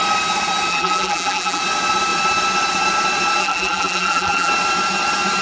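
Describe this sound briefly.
Small homebuilt gas turbine, built on a Subaru Legacy ball-bearing turbocharger core, being started.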